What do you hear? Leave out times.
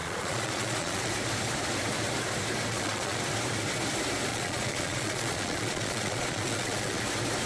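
Steady rushing of a small rocky forest stream and its cascade.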